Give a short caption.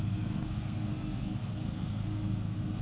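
Engine of a 14-foot-wide lawn mower running steadily under cutting load, a low pitched drone that fades slightly as the mower moves away.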